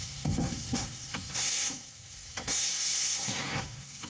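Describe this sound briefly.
Soya chunks frying in hot oil in a stainless steel pan: a steady sizzle.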